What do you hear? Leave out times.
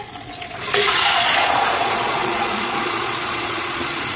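Bathroom faucet running into a clear plastic water flosser reservoir, filling it with water.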